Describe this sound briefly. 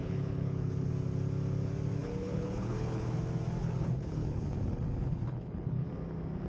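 A Bomber-class dirt track race car's engine, heard from inside the cockpit at racing speed. It is loud throughout.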